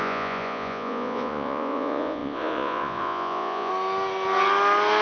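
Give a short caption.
Sport motorcycle accelerating hard toward and past.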